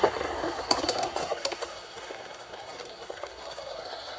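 Kick scooters rolling over rough pavement, their small wheels rattling, with a scatter of sharp clicks and knocks in the first couple of seconds.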